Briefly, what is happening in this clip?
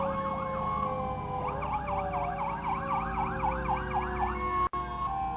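Several fire truck sirens sounding at once as fire engines drive past: long wails that slowly fall and keep sweeping back up, overlapping one another.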